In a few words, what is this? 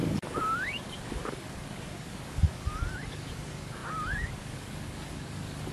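quail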